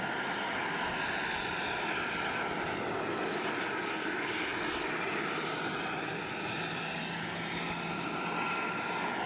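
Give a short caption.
Large-scale RC Aérospatiale Gazelle model helicopter in flight, powered by a Jakadofsky Pro 6000 model gas turbine: a continuous turbine whine over the rotor noise. The whine's pitch rises and falls slightly several times as the helicopter flies back and forth.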